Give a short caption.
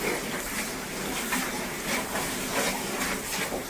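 Hands stirring and scrunching moist chopped straw and bran fodder in a feed trough: a continuous, irregular rustling and swishing.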